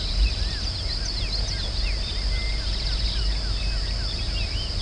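Several birds chirping and calling, many short rising and falling notes scattered throughout, over a steady high-pitched hiss and a low rumble.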